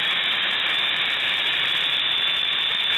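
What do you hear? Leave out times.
Kart engine heard onboard at close range, revving up and falling back again and again as the kart accelerates out of the bends and lifts for the next ones.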